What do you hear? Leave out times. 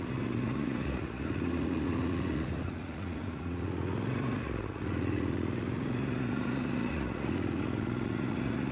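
Triumph Scrambler 1200 XC's 1200 cc parallel-twin engine under way, its pitch repeatedly rising with throttle and dropping back as the bike accelerates and eases off.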